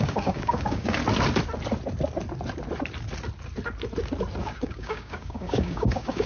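Chickens clucking, among scattered short knocks and rustles, with one louder knock about six seconds in.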